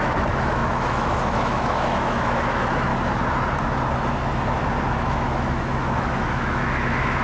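Steady road traffic noise with a constant low engine hum.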